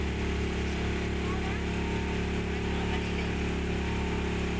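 Motorboat engine running steadily at cruising speed, a constant low hum with the hiss of the hull moving through water.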